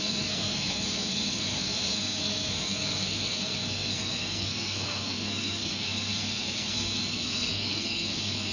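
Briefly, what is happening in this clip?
PE/HDPE pipe extrusion line running: a steady, loud machine noise from the extruder and its barrel heater fans, with high, even whining tones over a low hum.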